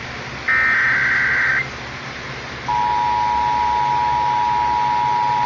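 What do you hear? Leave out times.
Emergency Alert System Required Monthly Test played through a handheld weather radio's small speaker.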